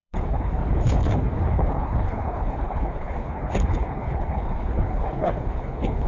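Loud wind rumble on a moving bicycle's helmet-camera microphone, mixed with passing car traffic, with a few faint clicks. The sound cuts in abruptly just after the start.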